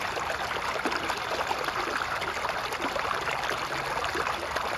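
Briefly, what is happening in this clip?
Shallow stream running over stones and pebbles: a steady babbling rush of water, with small splashes scattered through it.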